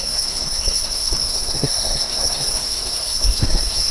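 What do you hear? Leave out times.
Steady night-time chorus of crickets, a continuous high-pitched trilling.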